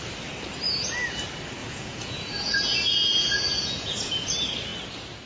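Forest ambience: many birds chirping and whistling over a steady background hiss, louder in the middle and fading out near the end.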